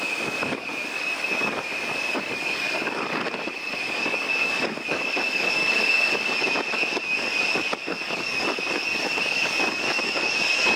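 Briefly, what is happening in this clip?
Ilyushin Il-76's four Soloviev D-30KP turbofans whining as the jet taxis, two high whine tones rising slightly while the engine noise grows louder.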